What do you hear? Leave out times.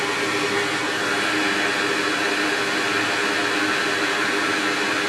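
Steady whirring of a small electric fan or blower, with a low hum running through it.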